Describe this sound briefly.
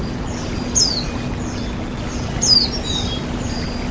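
Small waterfall pouring steadily over rocks into a stream.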